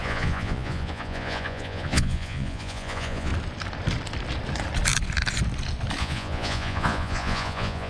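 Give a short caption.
Wind buffeting the microphone while a bicycle is ridden along a trail, a steady rumble with tyre and frame noise. A few sharp knocks come through along the way.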